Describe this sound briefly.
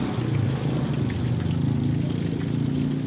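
Chicken deep-frying in a large wok of hot oil, a steady sizzle and crackle.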